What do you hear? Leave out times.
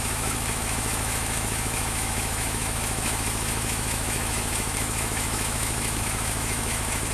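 Engine-driven portable bandsaw sawmill running steadily.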